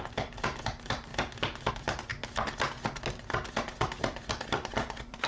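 A deck of tarot cards being shuffled by hand, overhand: a steady run of card clicks and slaps, about four a second.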